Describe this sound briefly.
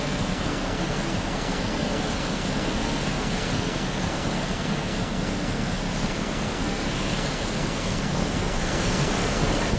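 Storm wind and rough, breaking water, with wind buffeting the microphone; the hiss swells in several gusts.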